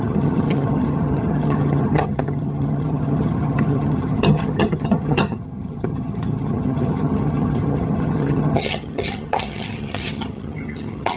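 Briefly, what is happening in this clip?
Kitchen utensil sounds.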